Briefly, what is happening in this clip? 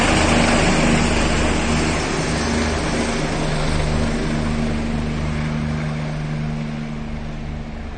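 Helicopter taking off and climbing away.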